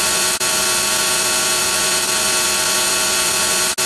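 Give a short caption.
Loud, heavily digitally distorted drone: many steady held tones over a harsh hiss.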